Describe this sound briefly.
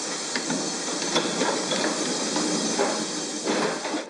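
Handling noise as steamed rice is worked and moved.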